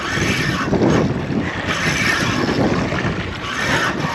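Wind buffeting the microphone and sea water washing around a small boat: a rough, steady noise with hissier patches that swell and fade.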